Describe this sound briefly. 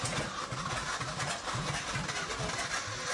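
Old Ford F-250 pickup's engine running rough just after a first-try start on a new battery, as the truck pulls slowly away.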